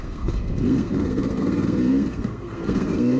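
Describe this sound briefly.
Yamaha YZ250X two-stroke dirt bike engine revving up and easing off over and over as it is ridden hard around a motocross track.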